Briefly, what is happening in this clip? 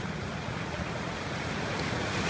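Sea waves washing up on a cobble beach.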